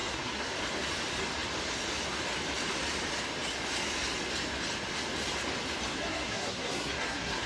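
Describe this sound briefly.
A long freight train of open-top gondola wagons rolling past, its wheels running steadily over the rails in an unbroken rumble.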